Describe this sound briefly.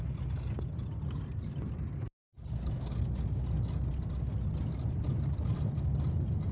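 Car engine and tyres heard from inside the cabin as it drives slowly over a cobblestone street: a steady low rumble.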